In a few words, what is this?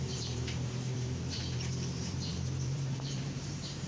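kitten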